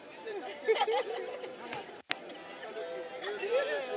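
Indistinct chatter of several people's voices, with no words clear. A single sharp click cuts in just over two seconds in.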